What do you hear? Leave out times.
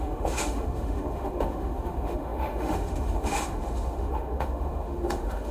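Freight train cars rolling along the track: a steady rumble with irregular metallic knocks and metal scraping.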